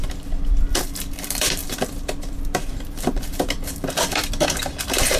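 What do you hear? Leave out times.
Foil trading-card pack wrappers crinkling and tearing open as packs and cards are handled on a table: an irregular string of sharp crackles and clicks, a few of them loud.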